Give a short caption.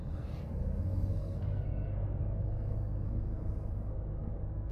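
Volvo FH460 truck's 13-litre six-cylinder diesel running at low revs, heard from inside the cab as the truck rolls slowly, a steady low hum with short stretches of faint hiss now and then.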